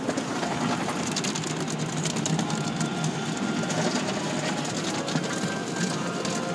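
Automatic car wash heard from inside the car: rotating cloth brushes slapping and scrubbing against the windows and mirror, with water spraying on the glass, a steady wash of noise broken by many quick slaps and ticks.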